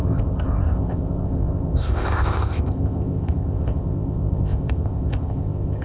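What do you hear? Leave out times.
Wind buffeting the microphone in an open field, a steady low rumble.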